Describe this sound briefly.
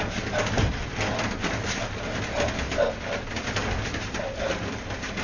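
Bare feet thudding now and then on a floor mat during kicks, with short soft low coo-like sounds scattered in between.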